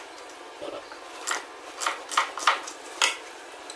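Hand wrench working a steel A-arm pivot bolt loose: a series of about five short, sharp metallic rasps, roughly two a second, starting about one and a half seconds in.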